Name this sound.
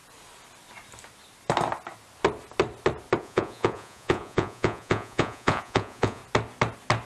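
hammer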